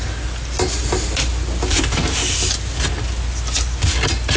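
Baseball trading cards being handled: scattered light clicks and a brief rustle of card sliding against card, then a few louder taps near the end as cards are set down on the table.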